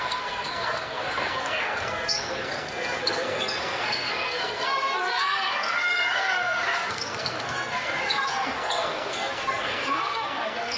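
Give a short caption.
A basketball game in play in a large school gym: the ball bouncing on the hardwood court amid voices calling out, all ringing in the hall's echo.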